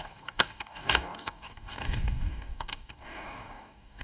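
Plastic clicks and knocks of a magazine being worked into the magazine well of a Snow Wolf M41A Pulse Rifle airsoft replica without latching, with a dull thump near the end.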